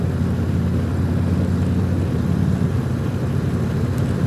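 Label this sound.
trike engine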